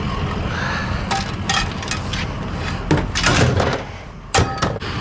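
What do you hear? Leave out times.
A vehicle engine running steadily.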